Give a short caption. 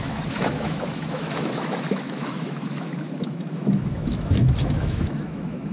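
Wind buffeting the microphone over water noise in an open boat, with several knocks on the hull as a blue catfish is netted and brought aboard.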